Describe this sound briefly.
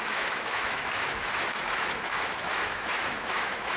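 Concert hall audience applauding.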